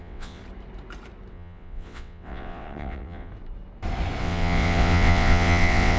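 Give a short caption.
Train noise across a run of short cut clips.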